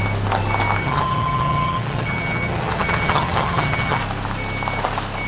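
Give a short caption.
Mazda Bongo van reversing with its engine running, its reversing alarm giving short, evenly spaced beeps over a steady low engine hum.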